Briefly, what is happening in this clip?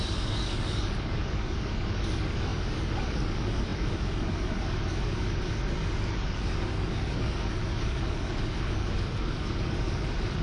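Upholstery cleaning machine running steadily, a constant motor noise without let-up, while its hose wand is worked over a cloth truck seat.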